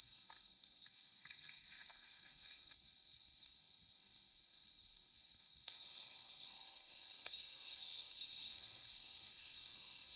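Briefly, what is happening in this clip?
Night insects, crickets among them, singing in a steady, unbroken high-pitched chorus.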